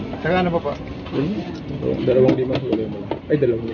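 People talking close by in several short phrases, with a few faint clicks near the middle.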